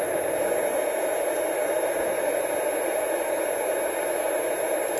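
Steady, even hiss of background room noise.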